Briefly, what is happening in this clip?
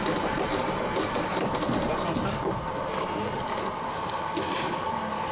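Steam locomotive venting steam.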